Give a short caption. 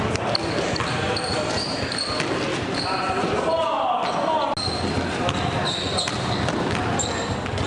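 A basketball bouncing repeatedly on an indoor gym court during play, with players' indistinct calls and chatter echoing in the large hall.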